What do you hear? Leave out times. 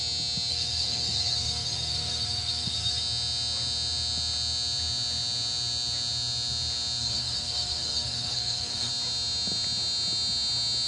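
Steady electrical hum with a high-pitched whine over it, unchanging throughout.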